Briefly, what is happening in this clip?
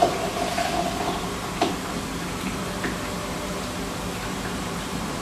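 Herbal tea poured from a saucepan through a small mesh strainer into a glass Kilner jar.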